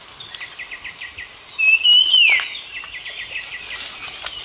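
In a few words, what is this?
bird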